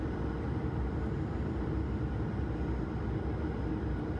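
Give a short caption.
Steady cabin noise of an Airbus A220-300 on final approach, heard from a window seat over the wing: the Pratt & Whitney PW1500G geared turbofan running and air rushing past the fuselage, with a constant low hum.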